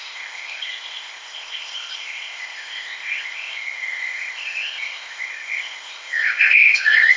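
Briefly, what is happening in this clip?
Birds chirping and singing in quick bursts of short, high notes.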